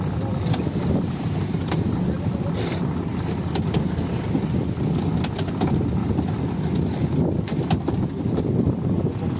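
Fishing boat's engine running steadily while a deck capstan winch hauls in the net rope, with scattered sharp clicks throughout.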